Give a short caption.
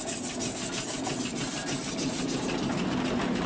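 Fowler steam traction engine under way, its exhaust beating in a quick, even rhythm with a rasping, sawing edge and mechanical clatter.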